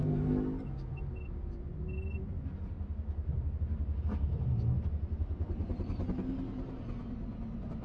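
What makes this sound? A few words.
car engine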